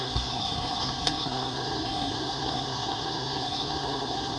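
A steady motor hum made of several even tones, with a high steady hiss above it. Two soft low knocks come about half a second in, and a faint click just after a second.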